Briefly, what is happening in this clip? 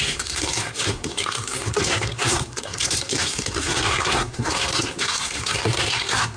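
Hand squeezing and kneading a bowl of glossy slime mixed with foam beads: wet squelching with many small irregular crackles and pops.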